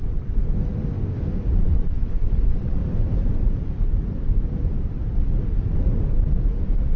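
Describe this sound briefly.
Wind buffeting the microphone: a loud, low rumble that swells and eases in gusts.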